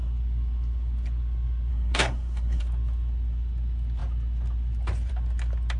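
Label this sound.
handling noise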